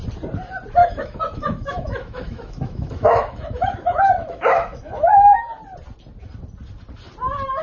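Siberian huskies vocalizing during rough play: a run of short yips, barks and whining calls that bend up and down in pitch. The calls are loudest about three to five seconds in, then come again in a shorter run about seven seconds in.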